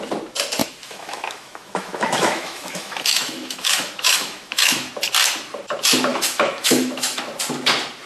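Socket ratchet clicking in short, irregular strokes, about two or three a second, with knocks as it is worked on a bolt at a motorcycle's top yoke.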